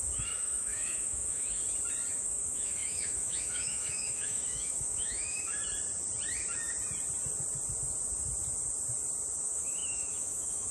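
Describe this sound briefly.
Steady, high-pitched chirring of insects, unbroken throughout.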